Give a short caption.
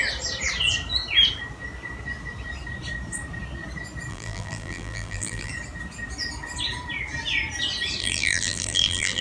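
Blue-gray tanager singing: two bursts of rapid, squeaky twittering notes.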